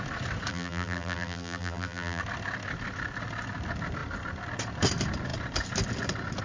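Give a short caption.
Outboard motor running steadily at trolling speed, with water and wind noise underneath.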